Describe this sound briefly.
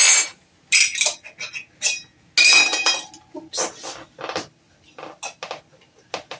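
Small glass spice jar of onion powder being handled as a teaspoon is measured from it: a series of small glassy clinks and clicks.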